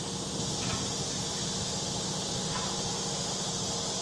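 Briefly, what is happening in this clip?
Front-load garbage truck's diesel engine running steadily with its hydraulics, under a constant hiss, as the lift forks are set into a dumpster.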